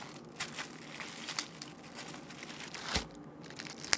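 Thin plastic bag crinkling faintly in the hands as it is worked off a small potted plant, with one sharper click about three seconds in.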